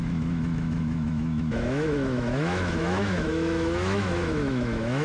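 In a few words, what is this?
snowmobile engine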